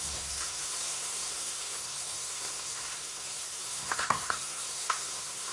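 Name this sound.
frying pan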